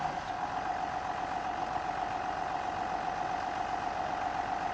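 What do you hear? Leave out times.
Tractor diesel engine running steadily while its hydraulics lift and tip the high-dump grain hopper for side unloading, with a steady mid-pitched whine over the engine.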